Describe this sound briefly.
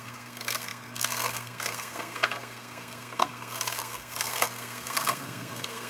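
Omega 8004 masticating juicer's motor running with a steady low hum.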